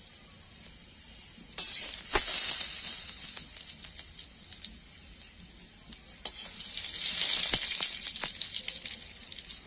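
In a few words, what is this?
frying oil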